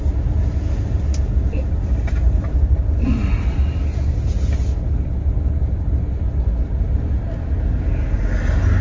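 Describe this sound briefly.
Steady low rumble of a car's engine and road noise, heard from inside the cabin as it moves slowly in city traffic.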